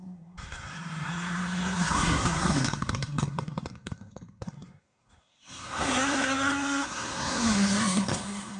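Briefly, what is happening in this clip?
Rally cars on a tarmac stage road approaching and passing at speed one after another, engines revving hard through gear changes, each note rising as the car nears and dropping as it goes by. About six passes follow each other, with abrupt cuts between them.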